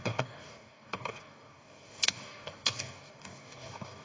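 Flat-blade screwdriver prying at the plastic locking tab of the instrument-cluster wiring-harness connector, making irregular sharp plastic clicks and taps, the loudest a little past two seconds in, as the latch is worked loose.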